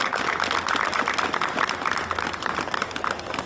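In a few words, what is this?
applause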